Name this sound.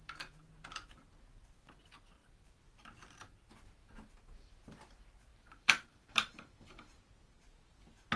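wooden model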